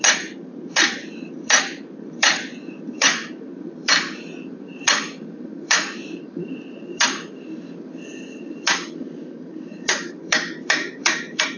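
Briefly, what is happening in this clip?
Hand hammer striking a hand-held top tool on red-hot steel set in the anvil.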